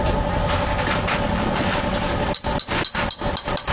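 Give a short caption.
Light metal clicks and taps of hand tools on a motorcycle cylinder head during valve seal fitting.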